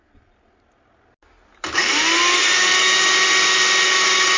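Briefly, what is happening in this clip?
A few light knocks and clicks.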